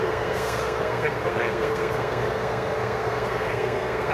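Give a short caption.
Steady drone of a running vehicle engine, with indistinct voices talking in the background.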